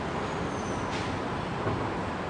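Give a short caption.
Steady background noise, an even rumble and hiss with no speech.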